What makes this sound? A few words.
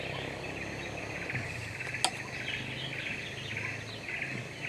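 insects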